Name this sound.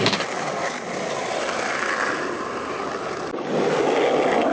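skateboard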